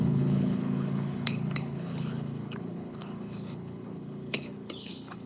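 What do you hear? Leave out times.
Metal spoon clinking and scraping on a plate as rice is scooped and eaten, with a few sharp clinks.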